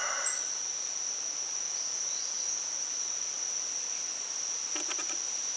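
Insects drone steadily on one high pitch. The end of a rooster's crow fades out in the first second, and a brief rattle of clicks comes about five seconds in.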